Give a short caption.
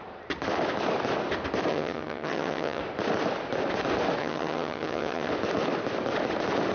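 Consumer fireworks in a dense barrage: a nearly unbroken run of launches, bangs and crackling.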